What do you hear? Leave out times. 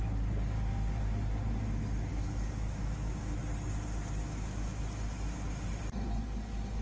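Sightseeing boat's engine running with a steady low drone, heard on board.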